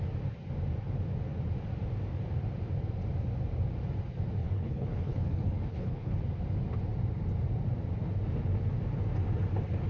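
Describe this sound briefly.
Car driving at a steady speed: a steady low rumble of engine and tyres on the road, heard from inside the cabin.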